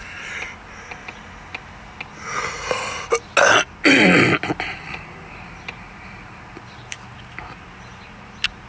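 A man clearing his throat, about three and a half seconds in: two short loud rasps, the second sliding down in pitch as it fades. A faint steady hum and a few light clicks lie underneath.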